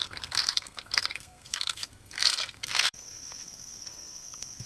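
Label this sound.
insects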